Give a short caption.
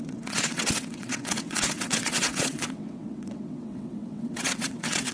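Layers of a plastic 4x4 speed cube clicking as they are turned in quick finger-tricks during the 3x3 stage of a solve.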